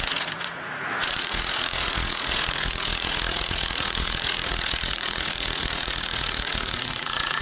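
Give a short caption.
Cordless impact wrench hammering rapidly on a gear puller's forcing screw, with the rushing hiss of an oxy-acetylene rosebud torch heating the hub: a seized pump impeller being forced off its motor shaft.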